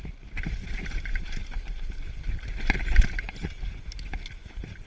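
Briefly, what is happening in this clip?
Mountain bike rattling over a rocky trail: a run of clattering knocks and clicks from the bike as it hits rocks, over tyre noise and a low wind rumble on the camera microphone.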